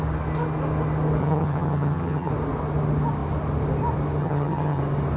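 Distant city night ambience heard from a hillside: a steady low traffic rumble with a constant low hum, and faint short calls repeating about once a second over it.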